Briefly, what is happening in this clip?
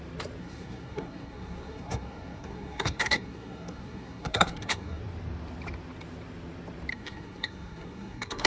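Cordless drill spinning a wire cup brush against a rusty steel wheel hub, scouring the rust off with a steady harsh whirring grind.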